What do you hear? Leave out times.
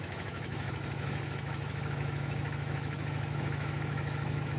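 Large band sawmill running and cutting through a teak log: a steady loud mechanical drone from the mill with the blade's hiss in the wood.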